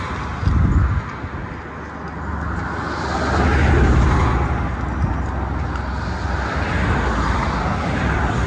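Wind buffeting the microphone, a steady low rumble and hiss with a short gust about half a second in and a stronger swell about three and a half seconds in.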